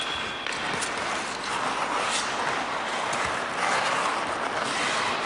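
Ice hockey skate blades scraping and carving on rink ice, a steady hiss that swells as a player cuts hard around the nets. A single sharp click sounds just under half a second in.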